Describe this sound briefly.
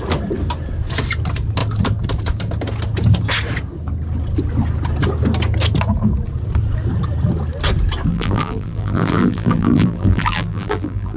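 Irregular knocks and clatter on a small fibreglass fishing boat with water splashing, under a low steady hum.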